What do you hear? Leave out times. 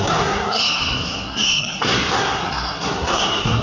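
Squash rally.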